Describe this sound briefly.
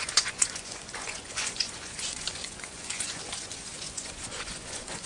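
Bread dough with oil just added being kneaded by hand on a countertop.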